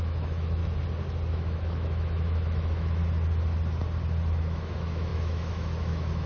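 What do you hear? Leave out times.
Steady low rumble of wind and rolling noise on a bicycle-mounted camera while riding a gravel path.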